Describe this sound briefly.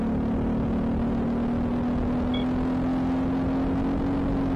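Briggs & Stratton LO206 single-cylinder four-stroke kart engine running at racing speed, heard on board.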